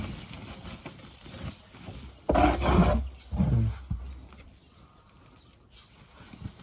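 Cassava flour being scooped by hand and poured into a white plastic sack, the sack rustling. There is a louder pour about two seconds in, followed by a brief murmured voice.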